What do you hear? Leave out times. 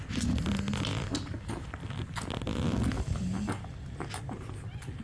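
Nano exotic American bully puppies nursing: faint wet suckling and smacking clicks.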